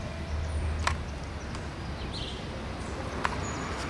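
Outdoor street ambience: a steady rushing noise with a low rumble, two sharp clicks about a second in and at about three and a half seconds, and a brief high chirp near the middle.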